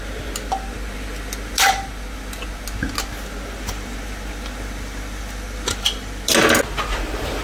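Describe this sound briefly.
Scattered light clicks and knocks of a spoon and jam jar against small ceramic serving bowls.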